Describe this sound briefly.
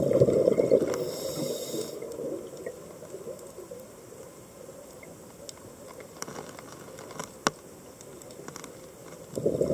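Underwater recording of a scuba diver breathing.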